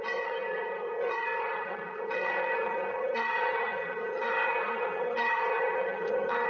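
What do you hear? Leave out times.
Church bells ringing a continuous peal.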